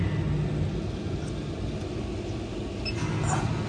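Newly installed Maxxfan Deluxe 5100K roof vent fan running: a steady rush of moving air over a low, even hum from its motor and blades.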